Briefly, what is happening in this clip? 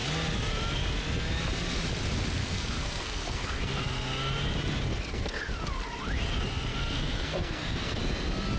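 Motorcycle engine running under way, its pitch falling and climbing again several times, over a steady rush of wind and wet-road spray.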